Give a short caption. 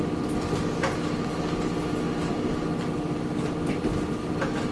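Diesel engine of a KiHa 40 series railcar running steadily as the train travels along the line, heard from the driver's cab, with a few scattered sharp clicks.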